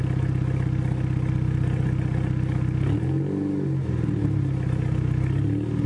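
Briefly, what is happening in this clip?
1996 Dodge Neon's rebuilt 2.0-litre four-cylinder idling through a full SRT-4 exhaust (high-flow catalytic converter, resonator, dual 4-inch tips), heard at the tailpipes.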